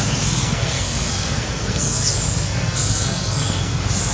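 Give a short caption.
A motor engine idling steadily with a low hum.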